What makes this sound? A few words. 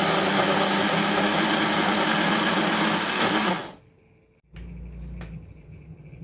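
blender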